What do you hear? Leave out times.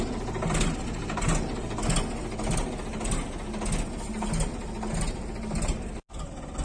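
Sonalika tractor's diesel engine running steadily while its hydraulics raise a loaded tipping trailer.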